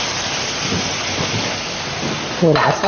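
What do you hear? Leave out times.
Onions and garlic sizzling in butter and oil in a frying pan, stirred with a spatula, with a steady hiss.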